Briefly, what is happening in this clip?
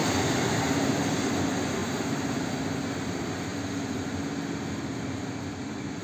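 An EP07 electric locomotive and its passenger coaches rolling into the station, wheels rumbling on the rails, swelling as the train passes and fading as it slows.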